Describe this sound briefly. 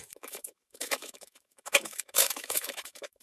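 A small knife slitting taped cardboard packaging, and the cardboard being torn and pulled apart: a run of short, irregular scraping and tearing noises.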